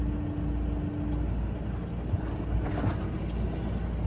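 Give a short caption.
Tractor's diesel engine running steadily, heard from inside the cab.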